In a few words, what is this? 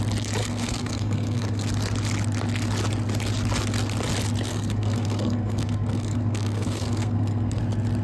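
plastic wrapping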